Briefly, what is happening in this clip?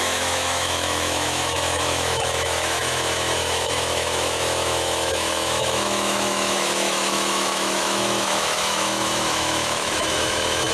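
BLACK+DECKER BDCR18N 18 V cordless reciprocating saw cutting through a thick pressure-treated wooden post with its wood blade.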